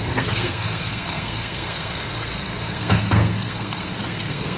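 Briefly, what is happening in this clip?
Raw chicken pieces sizzling as they hit hot oil in a steel pot and start to fry.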